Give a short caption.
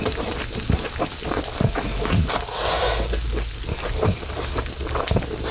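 Spicy stir-fried pork and vegetables sizzling steadily on a hot grill pan, with frequent sharp crackles and pops of spitting fat and sauce.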